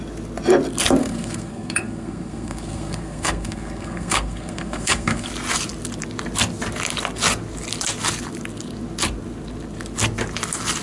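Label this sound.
slime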